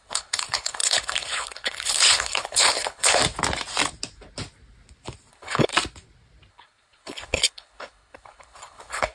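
The plastic wrapper of a trading-card packet is torn and crinkled, with crackling loudest about one and a half to three and a half seconds in. Quieter rustles and clicks follow as the cards are handled and fanned.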